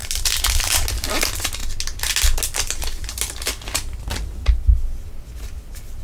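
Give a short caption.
Wrapper of a Bowman baseball card pack torn open and crinkled by hand.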